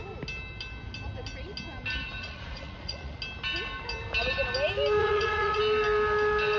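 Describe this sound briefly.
Steam locomotive approaching, its bell ringing in steady, evenly spaced strikes.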